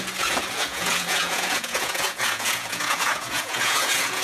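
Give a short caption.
Latex 260 twisting balloons rubbing and squeaking against each other as they are twisted into a weave: a dense, continuous run of squeaks and crinkly rubbing.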